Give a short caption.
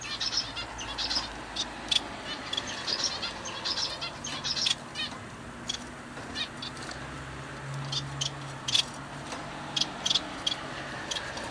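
Caged pet finches chirping in short, high calls that come in quick spells, with sharp clicks and brief wing flutters from birds moving about the cage.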